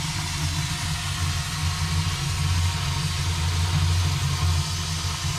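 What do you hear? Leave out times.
Steady low hum under a wide, even hiss from the firebox and draft of a 3/4-scale Case 65 hp steam traction engine being fired.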